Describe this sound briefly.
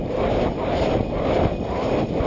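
A horse's hooves beating on a leaf-covered dirt trail at a fast gait, over a steady rumble of movement, with a few sharp knocks.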